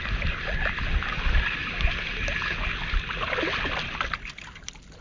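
Water lapping against a rocky shore, with wind buffeting the microphone in low thumps; the steady hiss drops away about four seconds in.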